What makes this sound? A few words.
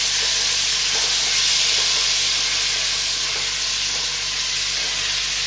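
frying food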